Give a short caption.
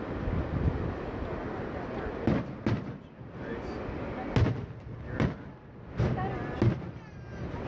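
Aerial firework shells bursting overhead.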